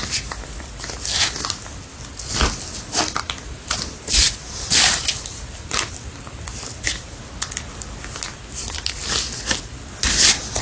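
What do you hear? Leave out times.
Plastic product packaging being handled, with scattered crinkles, short rustles and sharp clicks.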